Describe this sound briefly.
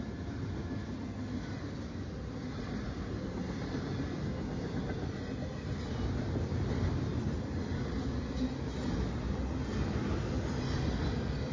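Double-stack intermodal freight cars rolling past, a steady loud rumble of steel wheels on the rails.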